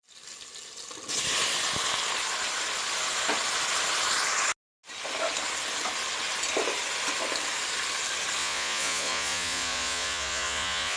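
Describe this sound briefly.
Hot oil sizzling hard in a pressure cooker as a spice tempering with green chillies and ginger fries and cut pumpkin and potato are stirred in with a spatula.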